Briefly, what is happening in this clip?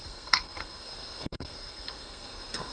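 Light, irregular clicks and taps of a hand tool and plastic mower parts being handled while the gas tank is worked off a lawnmower engine, over a faint steady hiss.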